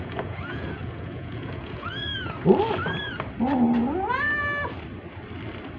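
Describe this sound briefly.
Newborn kittens mewing.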